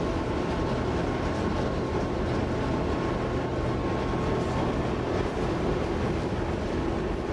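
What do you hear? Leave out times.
Steady rumble of the icebreaker Aurora's engines running underway.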